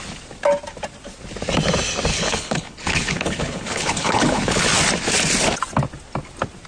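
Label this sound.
gear handling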